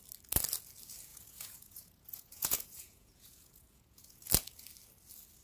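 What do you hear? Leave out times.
Dry straw stalks snapping and crackling as fingers bend and break them, with a light rustle of straw between.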